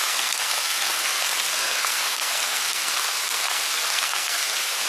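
Steady rain falling, an even hiss with a few scattered sharp drop ticks.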